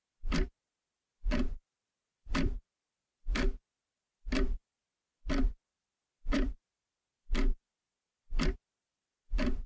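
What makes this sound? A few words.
clock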